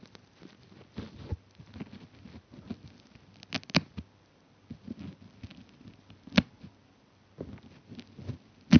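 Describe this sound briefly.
Foam sponge covering a microphone being pinched, picked and torn apart by fingers close up: irregular scratchy rustling broken by sharp pops and clicks, several of them loud.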